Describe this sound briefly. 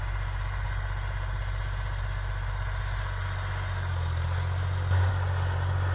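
John Deere 5103 tractor's three-cylinder diesel engine running steadily under load, pulling a rotavator whose blades churn through the soil.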